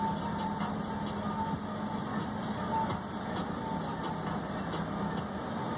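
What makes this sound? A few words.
engine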